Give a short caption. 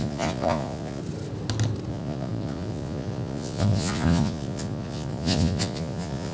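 Hands handling things close to the microphone.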